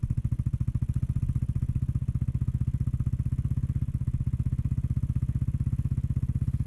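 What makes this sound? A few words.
engine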